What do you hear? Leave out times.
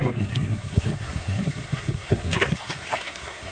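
A Boxer/Basset Hound mix dog paddling and splashing through pond water, the splashes growing fainter as it swims away.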